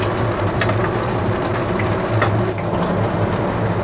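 Pempek fish cakes deep-frying in hot oil in a wok: steady sizzling with scattered pops and crackles, the sharpest about two and a half seconds in.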